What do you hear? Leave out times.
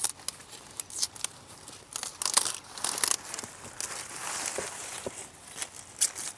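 Large cauliflower leaves rustling and crinkling as they are pulled aside and snipped away, and the head is cut from its stalk, with irregular sharp snaps and crackles.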